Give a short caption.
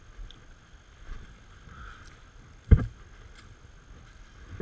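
Footsteps of hikers in motocross boots on a rocky, leaf-strewn trail, with irregular thumps and rubbing of the worn camera as its wearer walks.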